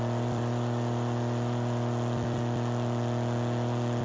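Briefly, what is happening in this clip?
Airboat's Yamaha Apex four-cylinder engine and Whirlwind propeller.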